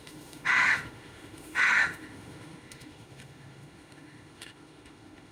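A crow cawing twice, about a second in and again a second later. After that come a few faint clicks of plastic toy kitchen utensils being handled.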